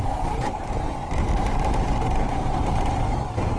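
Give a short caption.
Royal Enfield Himalayan 411's single-cylinder engine running under way on a rough unpaved track, with heavy wind noise on the microphone and a few brief knocks.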